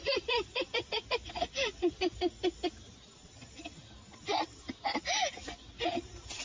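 A person laughing in a quick run of short "ha" pulses, about six a second, falling in pitch and stopping about three seconds in. A few separate louder laughs follow near the end.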